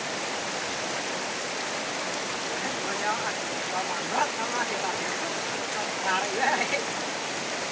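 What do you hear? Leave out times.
Shallow, rocky river rushing over stones: a steady water noise.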